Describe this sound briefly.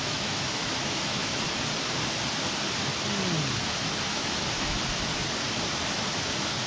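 Steady rushing of a small waterfall spilling into a rock pool.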